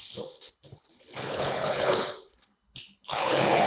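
A cardboard shipping box's packing tape being cut open with a utility knife: three long scratchy swipes of about a second each, with short pauses between them.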